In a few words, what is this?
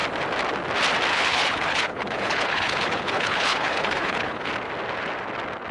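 wind noise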